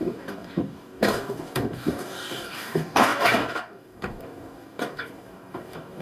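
Scattered knocks and thumps of people walking on a wooden deck, mixed with handheld-camera handling noise. Two louder rustling bursts come about a second and a half and three seconds in.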